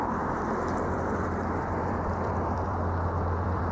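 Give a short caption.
Steady street traffic noise: cars running along the road, with a constant low rumble throughout.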